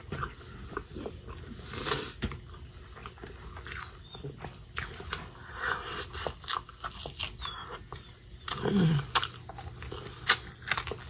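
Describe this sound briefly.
Close-miked chewing and biting into chicken wings: wet mouth clicks, smacks and crunchy bites, coming irregularly and repeatedly.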